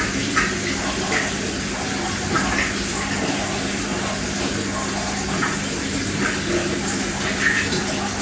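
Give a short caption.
Aquarium water trickling and bubbling steadily, with small irregular splashes and a low steady hum underneath.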